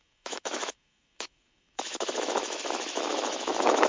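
A few short intercom clicks, then about two seconds in a keyed headset microphone opens onto loud, steady helicopter cabin noise: engine and rotor with wind rush.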